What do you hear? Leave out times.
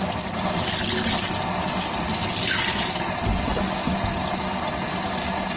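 Kitchen tap running steadily into a stainless steel sink while soaked sponges and a cloth are rinsed and squeezed under the stream.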